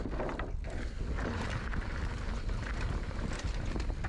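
Riding noise of a mountain bike descending a dirt trail: wind rumbling on the microphone, tyres running over the ground, and scattered clicks and knocks from the bike.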